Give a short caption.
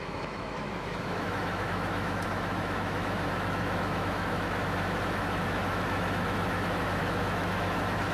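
Fire engine's diesel engine running steadily at idle: a loud, even drone with a steady hum.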